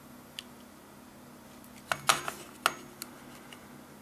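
A few sharp clicks and taps of hard plastic and metal about two to three seconds in, with one lighter click before them, as multimeter test probes are lifted off the calculator's circuit. A faint steady hum runs underneath.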